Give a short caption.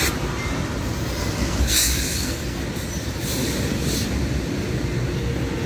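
Norfolk Southern freight train approaching with a low rumble that slowly builds.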